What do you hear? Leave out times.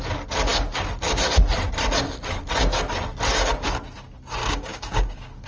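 A raw potato being peeled in a few short scraping strokes.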